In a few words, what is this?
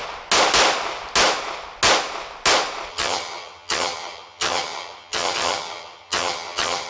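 pistol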